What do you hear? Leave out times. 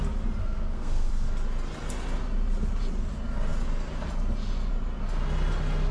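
Garbage truck engine running, its pitch rising and falling.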